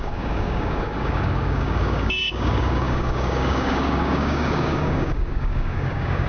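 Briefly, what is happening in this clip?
Farm tractors driving past one after another, their diesel engines running steadily.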